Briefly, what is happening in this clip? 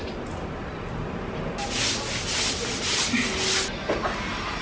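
Broom scrubbing a tile floor.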